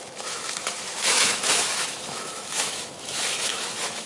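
Footsteps crunching through dry fallen leaves: a few uneven steps, the loudest about a second in, with more later on.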